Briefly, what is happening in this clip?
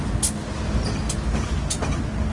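Union Pacific freight train's diesel locomotives passing close by with a steady low engine rumble.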